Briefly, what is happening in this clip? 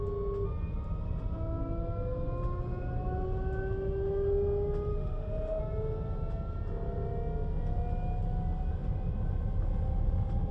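Siemens Desiro HC electric multiple unit pulling away, heard from inside the passenger car.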